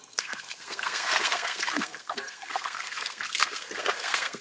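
Hands and catfish splashing in shallow muddy water: a dense, irregular run of wet splatters and slaps, louder from about a second in.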